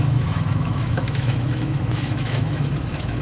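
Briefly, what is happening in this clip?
Spanner clicking and clinking on the bolts of a small DC water pump's head cover as it is unbolted.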